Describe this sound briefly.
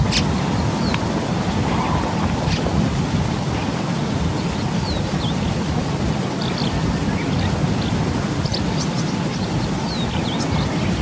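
Small wild birds chirping on and off.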